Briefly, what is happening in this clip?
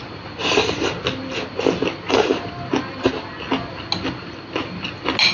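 Close-up eating sounds: chewing and sipping noodle soup, with light clicks of metal chopsticks and a spoon against a ceramic bowl.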